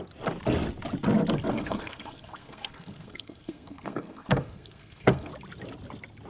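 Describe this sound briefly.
Kayak on the water while a snagged anchor is tugged: water sloshing.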